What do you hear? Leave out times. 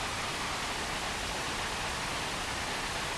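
English Electric Lightning's Rolls-Royce Avon turbojet running at high power during a ground run, a loud, steady rushing noise that holds level with no rise or fall.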